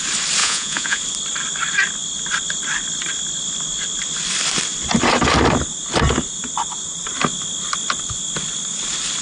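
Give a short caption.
Insects trilling steadily in the grass. Over them come scattered rustles and knocks from a garden hose and its fittings being handled and from steps in tall grass.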